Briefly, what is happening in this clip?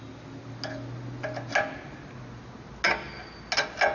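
Sharp metallic clicks and clinks of an open-end wrench against a nut and the steel blade plate of a vegetable dicing machine during assembly. There are about eight separate clicks.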